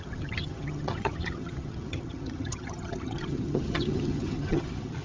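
Water splashing and sloshing as a hooked crucian carp is played up to the surface. Light clicks are scattered through it, with one sharper knock about four and a half seconds in.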